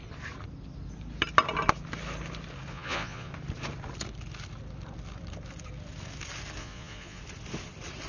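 A cleaver chopping green vegetables on a wooden board, with a few sharp, loud strikes between about one and a half and two seconds in. Later dry straw rustles and crackles as it is pushed into the fire of a clay stove.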